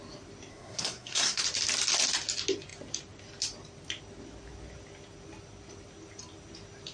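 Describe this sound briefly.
Plastic cookie-packet wrapper crinkling and crackling as it is handled, in two bouts.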